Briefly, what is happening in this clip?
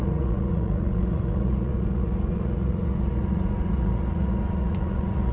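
Bobcat skid steer's diesel engine running steadily while it drives a snow blower attachment that is throwing snow, heard from inside the enclosed cab.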